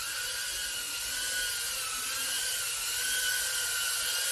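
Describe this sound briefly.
Small FPV drone flying indoors, its motors and propellers giving a high whine that wavers in pitch as the throttle changes.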